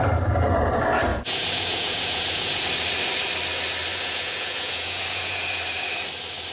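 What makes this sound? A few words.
belt grinder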